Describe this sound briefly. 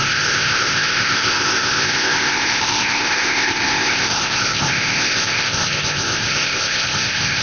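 Racing kart's engine running under way, picked up by a camera mounted on the kart: a loud, steady mechanical rattle and hiss.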